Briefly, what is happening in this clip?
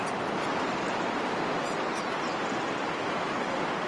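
Steady rush of surf and wind.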